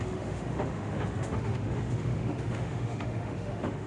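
An engine running steadily with a low hum, with faint voices of people around.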